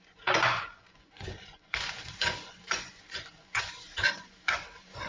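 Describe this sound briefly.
Steel spoon stirring grated coconut and sugar in a pan, scraping against the pan.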